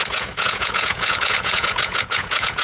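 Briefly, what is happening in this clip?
Rapid typing on a keyboard.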